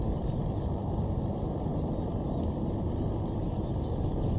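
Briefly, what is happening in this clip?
A steady low rumble of outdoor background noise.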